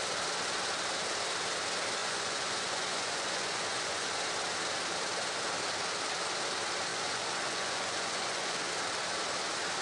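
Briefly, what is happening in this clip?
Rope braiding machines running: a loud, steady, dense mechanical whir and clatter from the spinning bobbin carriers.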